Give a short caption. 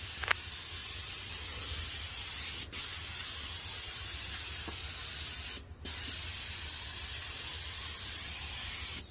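Graco 395 Ultra airless paint sprayer hissing steadily as paint atomizes through a 310 FFLP tip.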